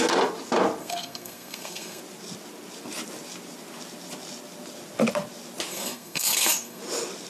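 Scattered clinks and knocks of kitchen items being handled and set down: two sharp ones about half a second in, then a cluster from about five and a half seconds in with a brief rattle, and one more knock near the end.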